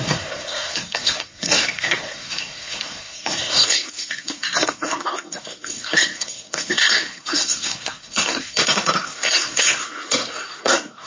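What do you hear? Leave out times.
Liquid poured into a large metal cooking pot.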